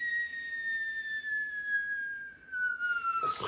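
A pug whining: one long, high, clear whine that sinks slowly in pitch. It breaks off near the end into a loud burst of breathy noise.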